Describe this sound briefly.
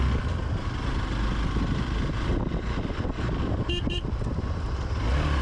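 Off-road motorcycle riding along, engine running steadily under a haze of road and wind noise.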